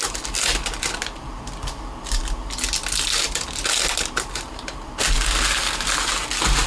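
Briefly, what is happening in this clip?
Trading-card pack wrappers being torn open and crinkled: three bursts of rustling.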